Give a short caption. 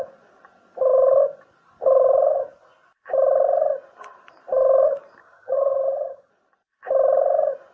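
Collared dove cooing.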